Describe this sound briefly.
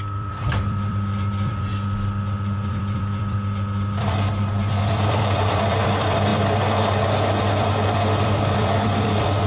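A small metal lathe's motor and spindle start up and run with a steady hum and a thin whine.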